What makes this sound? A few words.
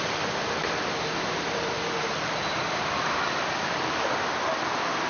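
background noise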